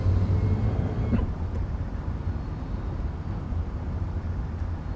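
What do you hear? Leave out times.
Low steady rumble inside a moving car's cabin.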